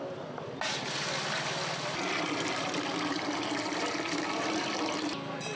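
Drinking water poured from a red plastic pot into a large stainless steel vessel, a steady splashing rush that starts suddenly about a second in and stops shortly before the end.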